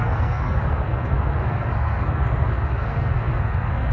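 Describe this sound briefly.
Steady low rumble and hiss of outdoor background noise.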